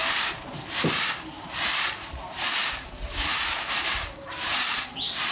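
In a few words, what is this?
winnowing tray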